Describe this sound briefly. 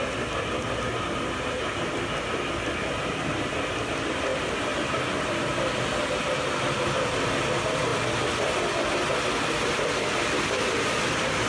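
Model train cars, a long string of loaded coal hoppers, rolling past on the track.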